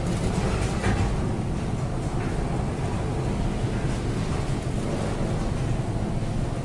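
Steady low rumble and rushing of storm wind and heavy sea heard from a bulk carrier's bridge, with the wash of waves breaking over the bow.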